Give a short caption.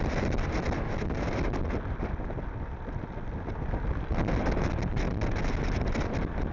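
Wind buffeting the microphone of a Blokart land yacht under sail at speed, a steady rush mixed with the rumble of its wheels rolling over the hard, cracked lake-bed crust.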